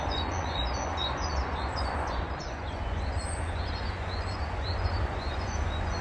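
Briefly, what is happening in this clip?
Small songbirds chirping and singing, many quick high notes in rapid series, over a steady low rumble and hiss.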